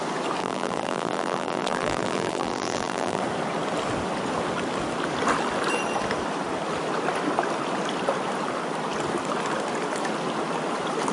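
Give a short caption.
River rushing steadily, running high and fast after heavy rain upstream.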